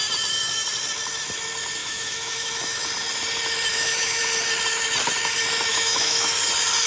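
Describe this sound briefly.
Whine of an Axial SCX24 RC crawler's small electric motor and gears as it drives, the pitch wavering slightly with the throttle.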